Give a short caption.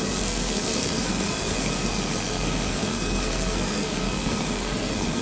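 50 W fiber laser marker ablating a mirror-finish metal dog tag.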